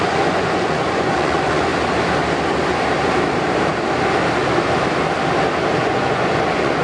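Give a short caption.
Inland container ship's diesel engine running steadily as the vessel passes, mixed with the rush of water along its hull.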